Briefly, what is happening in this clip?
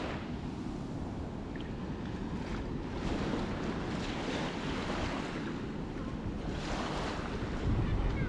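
Small waves lapping and washing up over the sand at the water's edge.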